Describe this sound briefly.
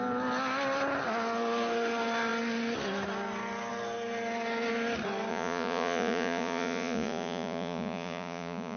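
BRDC British Formula 3 single-seater race cars at speed, the engine note loud throughout. The pitch climbs under acceleration and drops in quick steps at each upshift, swelling and fading as cars pass.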